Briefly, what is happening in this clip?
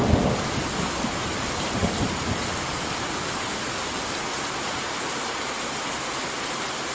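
Steady rain falling.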